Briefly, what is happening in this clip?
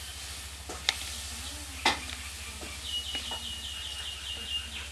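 A crisp ragi (finger millet) roti being torn and broken into small pieces by hand, with four sharp cracks as pieces snap off over a faint crackling. A steady low hum runs underneath.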